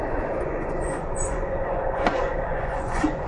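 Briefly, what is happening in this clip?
Shallow creek water running steadily, with scattered light clicks and taps as a stick is worked through grass and twigs.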